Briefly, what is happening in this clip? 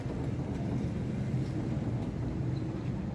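Steady low rumble of a busy food stall.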